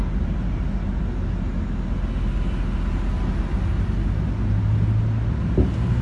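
Bus engine and road rumble heard from inside the passenger cabin, steady and low, with the engine note swelling from about three and a half seconds in.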